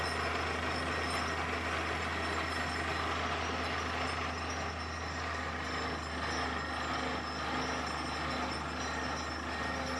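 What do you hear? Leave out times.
Truck-mounted borewell drilling rig running steadily under load while it drills, its engine and compressed air blowing water and slurry out of the bore around the casing in a constant gushing spray.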